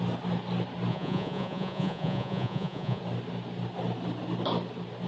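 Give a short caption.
Steady low hum with an even hiss.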